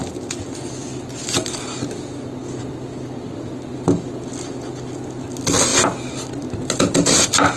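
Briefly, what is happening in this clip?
Chef's knife slicing an onion on a wooden cutting board.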